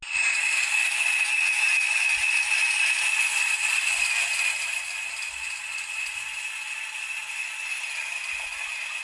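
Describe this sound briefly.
Handheld electric mixer with a whisk attachment running in a glass, whipping dalgona coffee: a steady whine over a hiss.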